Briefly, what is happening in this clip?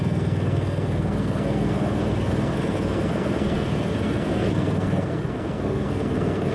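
Helicopter hovering overhead, its rotor and turbine running at a steady level, with a steady low hum under the blade noise.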